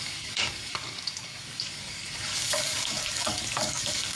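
Sliced onion and garlic sizzling in a little oil in a frying pan as they start to sauté, stirred with a wooden spoon, with scraping and small ticks. There is a sharp knock about half a second in, and the sizzle grows louder about two and a half seconds in.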